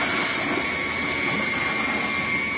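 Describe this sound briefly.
Fire engine pump running at steady high revs: a constant drone with a high-pitched whine over a wash of noise.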